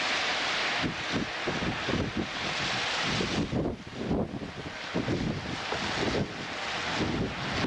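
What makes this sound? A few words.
wind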